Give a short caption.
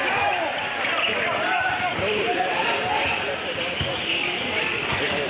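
A basketball being dribbled and bounced on a hardwood gym floor during a game, against the steady chatter of players and spectators in the gym.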